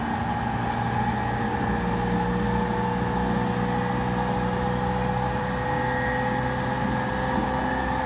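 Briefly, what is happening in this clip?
E231 series suburban electric train standing at the platform, its onboard electrical equipment humming with several steady tones.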